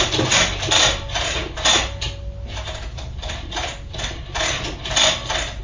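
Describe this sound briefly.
Clicking and rattling of tools and fittings being handled in a plastic tool case while an air hose is readied.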